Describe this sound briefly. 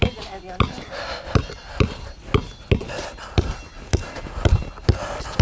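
Basketball dribbled on a concrete slab.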